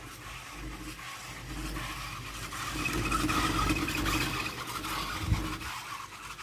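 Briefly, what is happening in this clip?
Riding noise of a moving chairlift.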